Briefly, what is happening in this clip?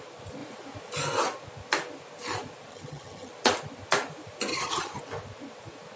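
Steel spoon scraping and clinking against a metal kadai while stirring a thick masala paste, in a dozen or so short, irregular strokes.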